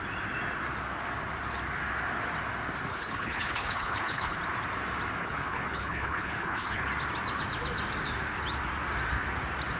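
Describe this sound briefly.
Birds singing, with repeated quick trills, over a steady background of outdoor noise.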